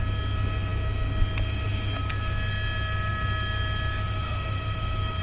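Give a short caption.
Helicopter heard from inside the cabin as it lifts off and flies low. A steady low rotor beat runs under a turbine and gearbox whine of several steady tones.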